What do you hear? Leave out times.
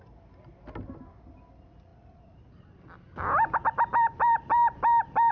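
Young silver-variety zebra dove (perkutut) singing.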